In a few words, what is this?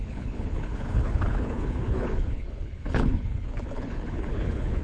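mountain bike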